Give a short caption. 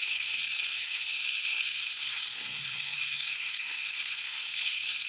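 Homemade RC gearbox driven by its electric motor, running at speed with a steady, rattling whir of gears.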